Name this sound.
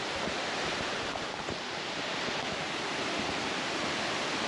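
waterfall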